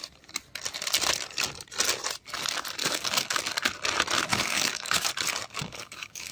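Clear polythene bag crinkling and rustling in irregular crackles as it is handled and a phone mount is pulled out of it.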